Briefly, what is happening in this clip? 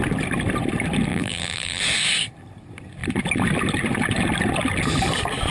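Scuba diver breathing through a regulator underwater.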